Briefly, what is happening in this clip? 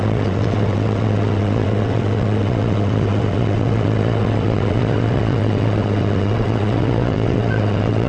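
Diesel engine of a tracked earthmover running steadily and loudly under load.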